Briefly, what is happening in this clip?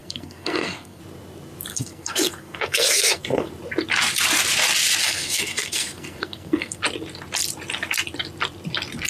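Close-miked eating of a saucy seafood boil.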